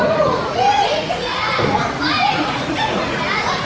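Ringside spectators calling and shouting at a wrestling match in many overlapping, high-pitched voices, with no single voice clear.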